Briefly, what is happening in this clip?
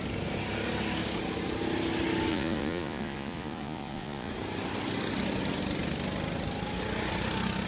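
Small go-kart engines running as several karts lap the track.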